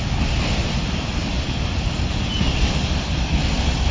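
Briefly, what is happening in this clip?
Union Pacific freight train rolling past with a steady low rumble, mixed with wind buffeting the microphone.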